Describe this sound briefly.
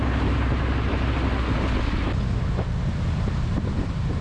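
Truck rolling along a slick, icy mountain road: a steady low rumble of engine and tyres, with wind buffeting a camera microphone mounted outside the vehicle. The sound shifts abruptly a couple of times.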